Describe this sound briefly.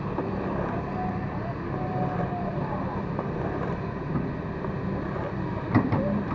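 Hyundai wheeled excavator's diesel engine running steadily under load as it slews and lifts its boom and bucket.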